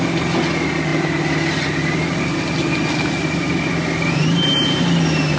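Supercharged Jeep Wrangler Unlimited engine running at low revs as it crawls over rock ledges, with a steady high supercharger whine above the engine note. The revs and the whine rise together briefly about four seconds in.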